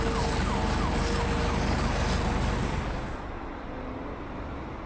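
Police siren in a fast, repeating yelp over a low rumble, fading out about three seconds in and leaving a quieter hum.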